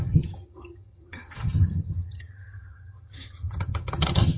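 Sheets of a 6x6 scrapbook paper pad being handled and turned over by hand: faint paper rustling and small clicks, with soft low thumps in three short spells.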